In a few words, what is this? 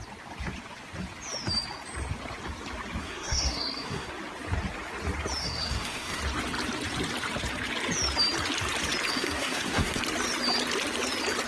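bird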